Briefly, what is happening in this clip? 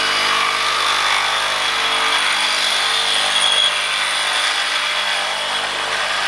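Ridgid Octane one-handed cordless reciprocating saw running steadily, its new blade cutting through thin-wall (1/16-inch) steel pipe, with a high metallic ring from the blade on the metal.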